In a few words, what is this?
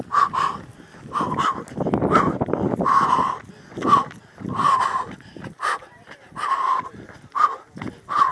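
breathing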